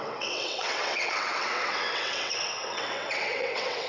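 Badminton rackets striking a shuttlecock during a doubles rally: sharp hits about three times, the last near the end. Short squeaks of court shoes on the court mat come between the hits.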